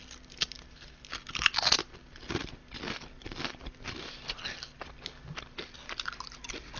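Close-up crunching and chewing of Honey Butter Chip potato chips: a run of crisp crunches, the loudest about one and a half seconds in.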